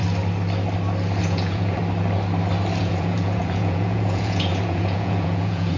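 Potato French fries frying in hot oil: a steady bubbling sizzle with faint small crackles, over a steady low hum.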